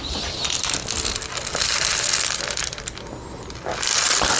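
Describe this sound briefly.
A few knocks and clicks as a 3D-printed plastic flask is handled on a counter.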